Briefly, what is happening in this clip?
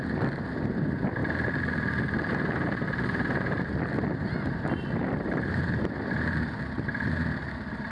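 Motorcycle riding along a road, its engine running steadily under wind and road noise, with a steady high whine throughout.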